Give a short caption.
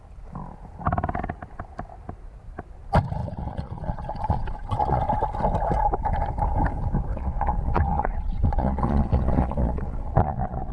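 Muffled underwater rumble and water noise picked up by a submerged camera as a spearfisher swims, broken by many scattered clicks and knocks.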